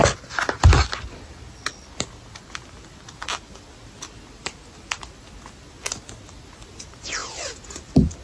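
Mostly near silence, with faint scattered clicks and taps and a light rustle near the end: paper and sticky tape being handled while the pieces are taped together.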